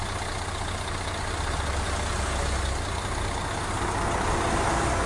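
Heavy vehicle's diesel engine idling, a steady low rumble, amid motorway noise.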